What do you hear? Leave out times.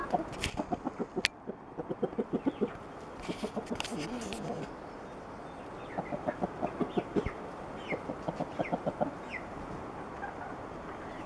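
Chickens clucking in quick runs of short notes as they peck and scramble for food, with sharp clicks scattered throughout.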